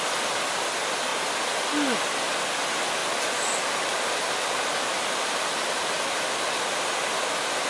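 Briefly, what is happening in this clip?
Steady rushing of the Selway River's white water.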